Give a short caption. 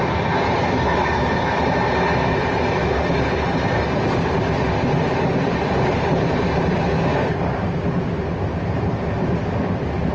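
Express passenger train running at speed, heard from the side of a coach: a steady rumble of wheels on rail.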